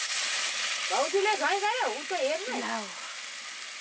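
Rice sizzling in hot oil in an iron wok as water is poured in and a ladle stirs it: a steady hiss. A high voice is heard for about two seconds in the middle.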